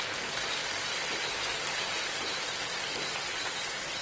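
Chicken pieces in masala and water cooking in a pan over a medium gas flame: a steady sizzling hiss.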